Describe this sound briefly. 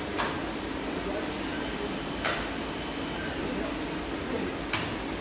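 Doosan Puma 2600 CNC lathe running.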